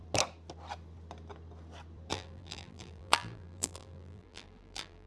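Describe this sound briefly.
3D-printed plastic parts being popped off a printer's build plate and handled.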